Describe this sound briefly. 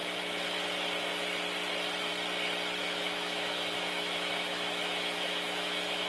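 Steady, unchanging hum of a small electric motor: several fixed low tones with an even hiss over them.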